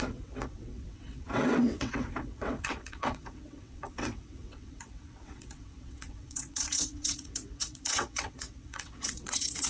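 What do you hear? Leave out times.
Adhesive tape being peeled off a diecast model car, faint crackling and clicking.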